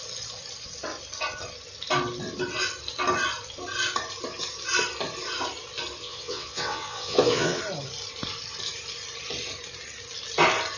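A metal spoon scrapes and clicks against an aluminium pot while stirring onions and tomatoes frying in oil. A steady sizzle runs underneath.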